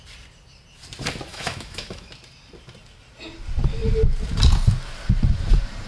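A kitten clambering over cardboard boxes and jumping down to the floor, heard as a run of loud, low thumps and rustling that starts about three and a half seconds in. The phone camera being moved adds handling bumps.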